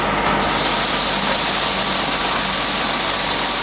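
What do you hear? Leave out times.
A 1-horsepower, 24-volt DC motor running steadily at speed, spinning the impeller of an impact rice huller.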